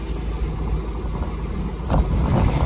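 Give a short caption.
Car driving on a wet, slushy street, heard from inside the cabin: a steady low road rumble.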